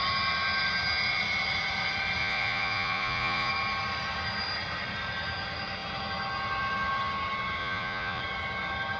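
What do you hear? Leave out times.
Model train running past on the layout track: a Union Pacific SD70M model locomotive's motor whine and the wheels rolling over the rails as it hauls coal hoppers.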